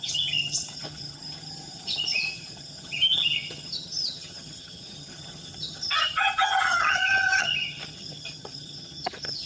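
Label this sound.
rooster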